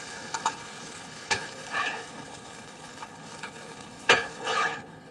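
Pancakes sizzling faintly on a griddle while a metal slotted spatula scrapes under them and sets them down on a plate: several short scrapes and clicks, the loudest about four seconds in. The sizzle drops away about four and a half seconds in.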